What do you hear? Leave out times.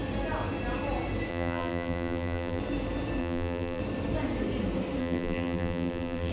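Steady mechanical rumble with a thin, constant whine, heard from inside a moving Ferris wheel capsule.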